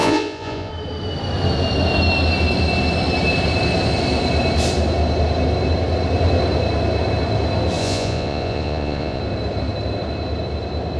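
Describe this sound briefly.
WDP4D diesel locomotive hauling a passenger train in along the platform.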